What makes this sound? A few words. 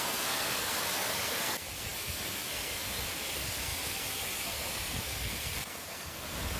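waterfall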